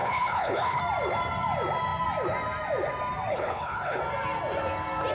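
Emergency vehicle sirens: one sweeps down and back up in quick cycles, a little under two a second, over a steady higher tone that slowly slides down in pitch as the vehicles pass.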